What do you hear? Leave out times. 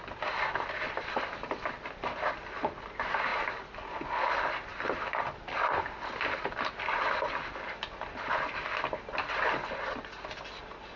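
Thin, oil-coated potato slices being tossed by hand in a bowl: a continuous, irregular soft scraping and slapping of slices against each other and the bowl, with frequent short clicks.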